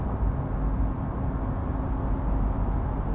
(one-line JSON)
{"title": "Wilsonova, Maribor, Slovenia - corners for one minute", "date": "2012-08-20 19:13:00", "description": "one minute for this corner: Wilsonova 13", "latitude": "46.56", "longitude": "15.66", "altitude": "263", "timezone": "Europe/Ljubljana"}